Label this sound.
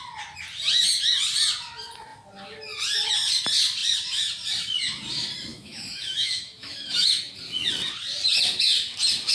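bird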